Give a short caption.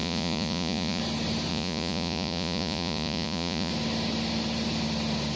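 Light plane's engine and propeller droning steadily, heard from inside the cabin.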